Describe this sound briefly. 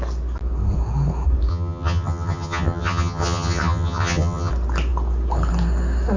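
Pug chewing and smacking its lips on a sticky, chewy egg tart made with glutinous-rice flour, with many quick wet clicks; the chewy dough makes the pug slow to chew and swallow.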